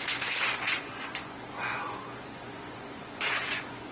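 Thin plastic protective film being peeled off a new laptop, crinkling and rustling in the first second, then a few softer rustles later on.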